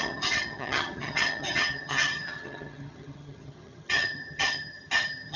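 Terry-cloth towel patted and rubbed against the face: soft, brushy swishes at about three a second, pausing for a moment midway and then resuming.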